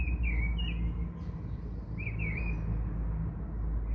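Birds chirping in short bursts of quick, high chirps a couple of seconds apart, over a steady low hum.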